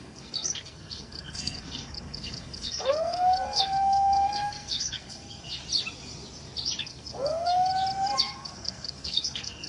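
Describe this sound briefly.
Small birds chirping busily in a dawn chorus, many quick high chirps.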